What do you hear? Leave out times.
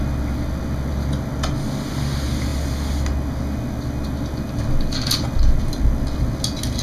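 Scattered small clicks and taps of hands handling a disassembled LCD monitor's circuit boards and cable connectors.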